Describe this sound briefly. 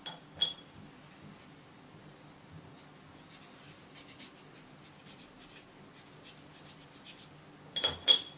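Wet watercolour brush stroking plain water across watercolour paper in soft, short scratchy strokes, damping the paper before the background wash.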